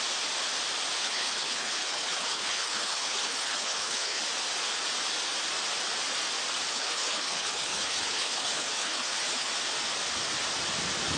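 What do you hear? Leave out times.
Steady hiss of a tall waterfall, its water falling down a cliff face and breaking into spray.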